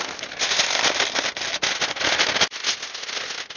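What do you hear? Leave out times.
Large sheet of aluminium foil crinkling and crackling as it is pulled over and tucked around a turkey in a roasting tin.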